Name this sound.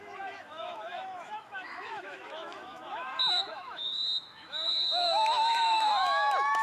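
referee whistle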